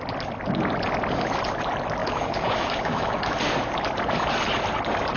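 Thick wallpaper paste bubbling and gurgling as gas and air are blown through it from pipes beneath, over a steady hiss. It grows louder about half a second in, with a brief louder burst of hiss a little past four seconds.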